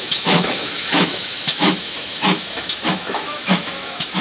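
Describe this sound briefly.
Steam locomotive working away with its train of coaches.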